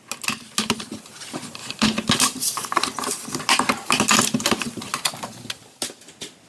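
Cardstock being scored with a plastic bone folder on a grooved scoring board, then handled and slid off the board: an uneven run of short scrapes, taps and paper rustles.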